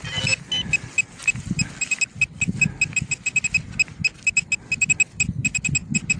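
Metal detector giving rapid, short, high beeps in quick runs as the buried target is found in loosened soil, over the crumbling and scraping of soil being broken apart by hand and with a digging knife.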